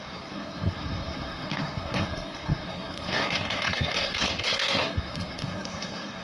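Hard plastic toy animal figures tapping and scraping on a ceramic tile floor as they are moved: a few separate knocks, then a quick run of clicks and scrapes from about three to five seconds in.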